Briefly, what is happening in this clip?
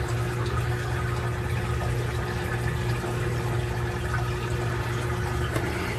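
Aquarium filter running: a steady low hum with water trickling and bubbling.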